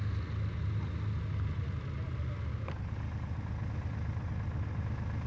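Tractor engine idling, a steady low rumble, with a single sharp click about halfway through.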